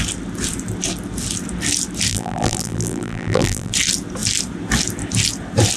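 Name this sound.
hand mixing food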